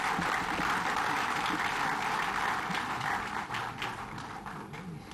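Audience applauding: many hands clapping together, thinning out near the end.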